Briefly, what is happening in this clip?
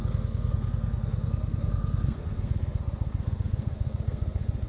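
2014 Indian Chief Vintage's air-cooled Thunder Stroke 111 V-twin running at low speed, its firing pulses steady and even.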